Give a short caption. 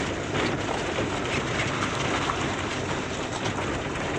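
Suzuki Swift driving slowly over a rough, unpaved road, heard from inside the cabin with the window open: a steady engine and tyre rumble with a few faint knocks. The jingling rattle from the front suspension and steering rack is gone, which the mechanic takes as the sign that the repair is done.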